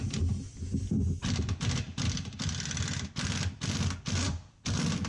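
Pneumatic impact wrench hammering in a run of short bursts, starting about one and a half seconds in, as it loosens the nut on the band clamp of a truck's air brake chamber.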